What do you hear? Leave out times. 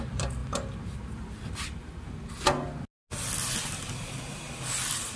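Metal primer bucket and its hinged steel lid being handled, giving about half a dozen sharp clicks and clanks.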